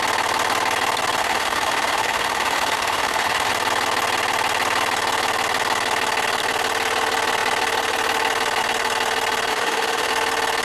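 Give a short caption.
Cold start of a Kubota-based Nanni marine diesel.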